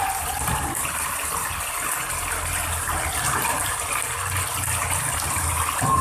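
Thick sweet-spicy sauce bubbling and sizzling steadily around chicken pieces in a wok as it simmers down and thickens, the sauce nearly reduced and the dish almost done. A brief knock sounds near the end.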